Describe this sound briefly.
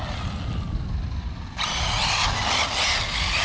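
Electric-converted 1/8-scale Losi 8IGHT 4.0 RC buggy running on a 4S battery across asphalt: its motor whines up and down in pitch as it speeds up and slows.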